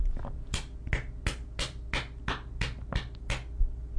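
A low bump at the start, then a run of about nine sharp clicks, evenly spaced about three a second.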